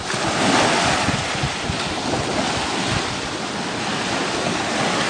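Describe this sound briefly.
Small ocean waves breaking and washing up over the sand at the water's edge, a continuous surf hiss with wind buffeting the microphone.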